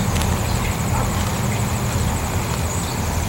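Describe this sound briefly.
Freight train with diesel locomotives, a steady low rumble with a faint high whine and a few scattered clicks.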